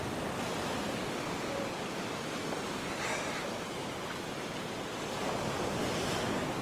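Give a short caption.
Small sea waves breaking and washing up a sandy beach: a steady rush of surf that swells louder a couple of times.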